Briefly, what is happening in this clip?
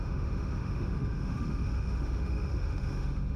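Sportfishing boat's engines running steadily underway, a low drone over the rush of the churning wake.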